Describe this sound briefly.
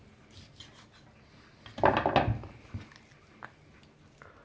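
A knife cutting a raw chicken leg on a wooden cutting board, and hands handling the meat: soft slicing, rubbing and light taps.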